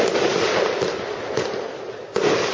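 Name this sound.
fireworks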